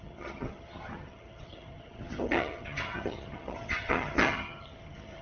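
Unpacking noises: plastic wrap rustling, styrofoam squeaking and scraping, and black metal bars of a TV floor stand knocking as they are lifted out of their carton, in short irregular bursts.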